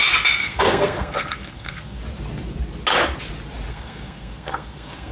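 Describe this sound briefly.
Ice cubes clattering and clinking against glass as glasses are iced for a cocktail.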